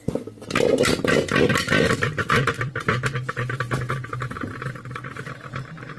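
Dense crackling and sizzling from a smoking cooking fire or grill. It starts sharply about a second in and slowly dies down.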